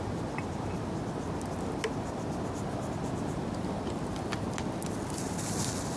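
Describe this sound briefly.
A few light, sharp clicks and taps over a steady low outdoor background.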